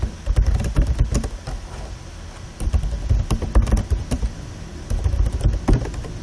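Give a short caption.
Typing on a computer keyboard: a run of irregular key clicks with dull thuds under them, broken by a couple of short pauses.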